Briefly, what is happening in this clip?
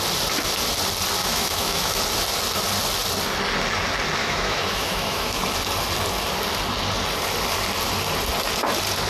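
Chicken and carrot strips sizzling in a stainless steel pan.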